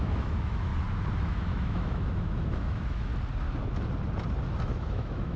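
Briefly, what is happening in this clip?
Kawasaki Vulcan 900's V-twin engine running at road speed under steady wind rush on the camera.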